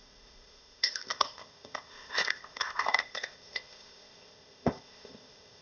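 Steel watchmaker's tweezers clinking and tapping against a small glass jar of cleaning fluid while a part is rinsed clean: a quick cluster of light clinks for about three seconds, then one more near the end.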